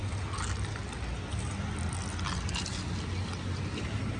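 Steady low rumble of road traffic, with a single sharp tap just before the end.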